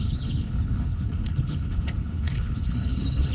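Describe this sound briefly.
Clicks and knocks from the Hiboy S2R Plus electric scooter's folding stem as it is raised upright and locked at the fold, several sharp ones spread through, over a steady low outdoor rumble.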